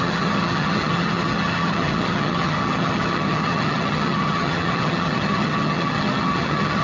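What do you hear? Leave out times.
Steady engine and propeller drone of a small high-wing plane in flight, heard inside the cabin, with a constant low hum.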